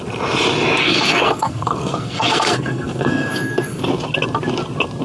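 Light clinks and taps of cutlery against dishes, mixed with soft rustling and eating sounds. A couple of the clinks ring briefly.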